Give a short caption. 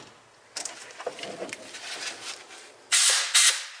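Repeated hissing blasts of aerosol brake cleaner and a compressed-air blow gun, some long sprays and some runs of short quick puffs, cleaning dirt from around the base of the fuel injectors so it does not fall into the engine.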